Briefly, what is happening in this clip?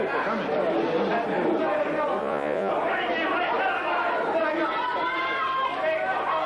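Crowd of spectators in a large hall, many voices talking and calling out at once without a break, with no single voice standing out.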